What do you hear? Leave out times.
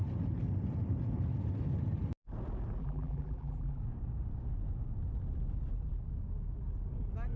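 Steady low road and engine rumble inside a car driving on a rough unpaved dirt road.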